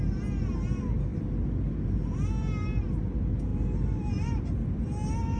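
Steady, loud cabin roar of an Airbus A320 in flight, with a steady hum in it, and a baby crying over it in several short, high-pitched wails.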